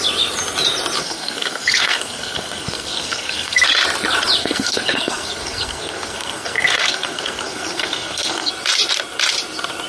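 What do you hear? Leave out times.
Camera shutter clicks, single ones and quick bursts of several in a row.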